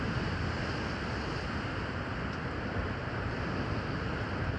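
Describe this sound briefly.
Storm waves crashing and breaking on a rocky shore in a gale, the surf a continuous loud rush, with strong wind buffeting the microphone.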